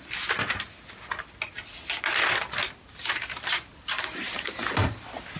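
Irregular rustling and shuffling handling noise as a person moves about and gets up from a seat, with a soft thump about four and a half seconds in.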